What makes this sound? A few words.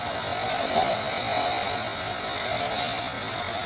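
burning fuel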